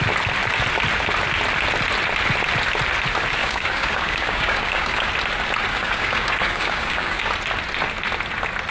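Audience applauding: dense clapping from a large crowd that breaks out at once, holds steady, and starts to die away near the end.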